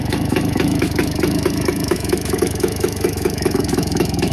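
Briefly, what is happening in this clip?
1973 Suzuki TS250's two-stroke single-cylinder engine running with a rapid, even beat of firing strokes.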